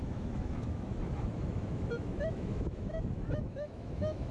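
Wind buffeting the microphone over beach surf. From about two seconds in, the metal detector gives a run of about six short beeps, each turning slightly upward, as its coil passes over coins still in the hole.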